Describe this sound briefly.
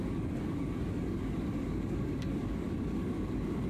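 Steady low roar of an Airbus A320neo in flight, engines and airflow heard from inside the passenger cabin.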